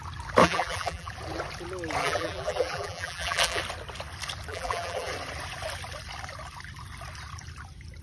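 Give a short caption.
Water sloshing and trickling as a wet cast net is hauled up out of shallow pond water and bundled by hand, with wading legs stirring the water. A few sharp splashes stand out.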